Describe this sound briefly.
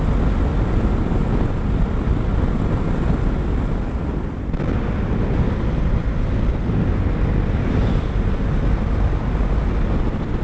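Steady rush of wind buffeting the microphone of a Bajaj Dominar motorcycle cruising fast on an expressway, with the bike's engine and road noise underneath.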